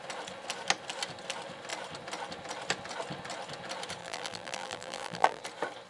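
Juki sewing machine running steadily, stitching a triple-tack row through grosgrain webbing on silpoly tarp fabric, with a few sharp clicks along the way, the loudest near the end.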